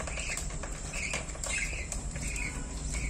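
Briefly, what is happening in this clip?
Budgerigars chirping in a run of short calls, with light clicks and taps scattered among them.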